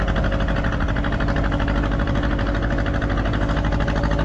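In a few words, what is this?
boat engine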